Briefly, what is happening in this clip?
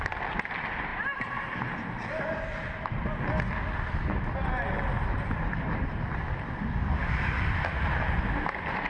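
Ice hockey play heard from a skater's body-worn camera: continuous scraping of skate blades on the ice with low rumble of movement on the microphone, scattered stick and puck clacks, and players' voices in the rink.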